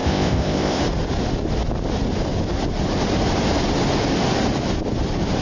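Fast, silt-grey mountain river rushing and churning over boulders: a loud, steady roar of white water.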